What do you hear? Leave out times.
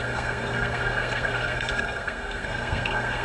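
Underwater sound in a turtle holding tank: a steady hum of several fixed pitches with faint bubbling water and a few sharp clicks.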